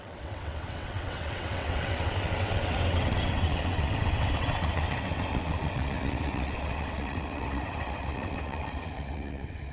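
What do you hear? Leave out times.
Two Class 20 diesel locomotives, English Electric eight-cylinder engines, approaching and passing while hauling coaches.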